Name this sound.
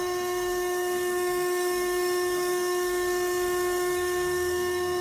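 pump motor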